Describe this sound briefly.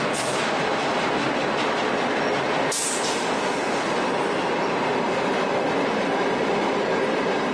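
Queensland Rail electric suburban train running past.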